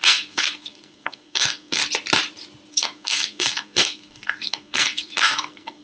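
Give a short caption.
A deck of Rumi oracle cards being shuffled by hand.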